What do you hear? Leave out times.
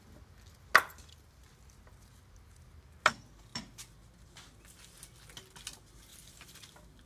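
A large knife chopping raw jackfruit on a wooden board: sharp, irregular knocks.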